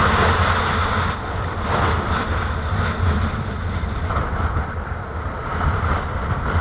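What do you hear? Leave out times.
Strong wind buffeting an action camera's microphone, a steady rushing noise, with surf washing over the shallows.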